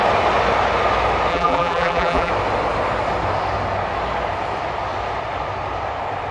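Passenger coaches of a steam-hauled train rolling past on the rails: a steady rumble of wheels on track that fades gradually as the train draws away.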